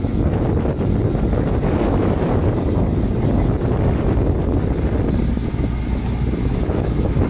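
Rock crawler's engine running under load as it crawls up over a rock ledge, a steady low rumble.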